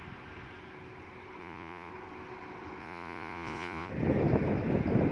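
Steady outdoor background noise with a faint engine hum, then a loud, fluttering low rumble of wind buffeting the microphone from about four seconds in.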